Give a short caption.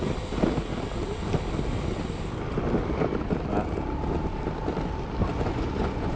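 Wind rushing over the action camera's microphone along with the rumble and knocks of a road bike rolling over a rough dirt and brick-paved lane at low speed.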